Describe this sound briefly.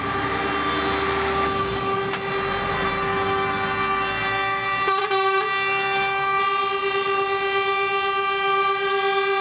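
Truck air horns sounding in long, steady held blasts, several pitches together.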